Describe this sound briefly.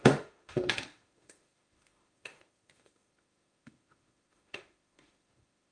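Hammer blows on a metal rivet setter, setting rivets through leather on a steel anvil.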